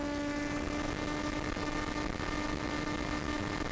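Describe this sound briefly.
Wind rushing over the onboard microphone of an AXN Floater RC plane.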